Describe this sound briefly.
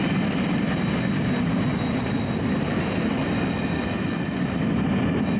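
A train hauled by English Electric Class 37 diesel locomotives runs past at the platform.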